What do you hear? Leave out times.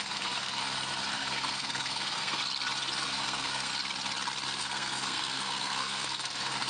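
Helicopter turbine engine and main rotor running steadily with a high whine and hiss while the aircraft sits on the pad.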